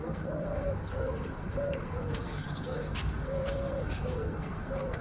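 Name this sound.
pigeon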